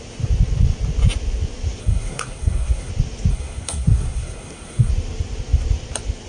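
Four sharp, light plastic clicks from handling a small rocker switch and the multimeter test-lead clips on its terminals, over low dull bumps of hands and leads moving on the table.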